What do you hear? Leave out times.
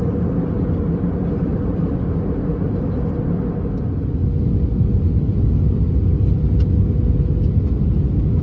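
Steady roar of an Airbus A319's jet engines and rushing air heard inside the cabin, with a faint steady hum.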